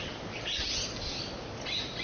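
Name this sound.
bird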